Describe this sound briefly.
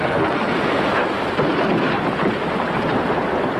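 An old sedan sliding down a dirt slope and crashing nose-first into the ground.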